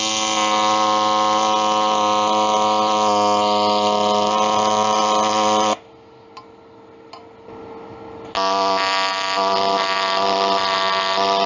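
TIG welding arc buzzing steadily for about six seconds, cutting out for a couple of seconds, then striking again and running with a regular pulsing rise and fall.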